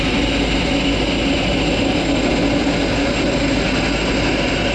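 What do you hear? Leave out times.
Sandblasting rig running.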